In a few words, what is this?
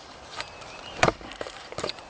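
axe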